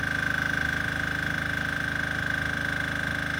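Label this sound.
welding generator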